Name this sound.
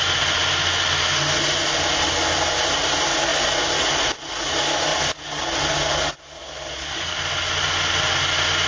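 belt grinder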